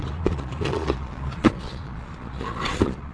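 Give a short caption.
A cardboard box being opened and handled.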